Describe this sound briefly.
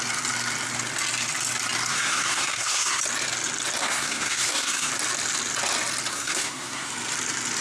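Small toy car running along snap-together flexible plastic track and over 3D-printed bumpy-road and water-splash ramp pieces: a continuous rattling clatter of dense, irregular clicks, with a faint steady hum underneath.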